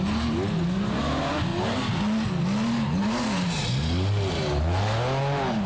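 Racing engines of single-axle-tractor racers revving up and down again and again as they slide through a dirt-track bend, loud and close, with a second engine joining in about three and a half seconds in.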